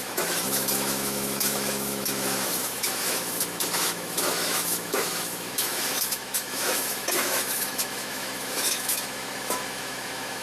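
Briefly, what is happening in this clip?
Diesel engine of a crane truck slowing down.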